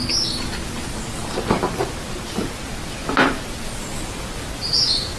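Light clicks and knocks of lithium-ion cells and a plastic battery cell holder being handled, the sharpest click about three seconds in. A bird chirps briefly twice in the background, once near the start and once near the end.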